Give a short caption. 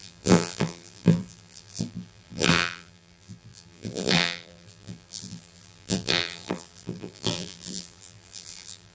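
Kitchen knife slicing radishes on a wooden cutting board.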